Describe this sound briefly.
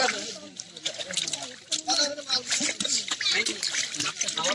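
Several people talking and calling out while hands splash and slap in thick mud and shallow water, with many short wet splashes scattered throughout.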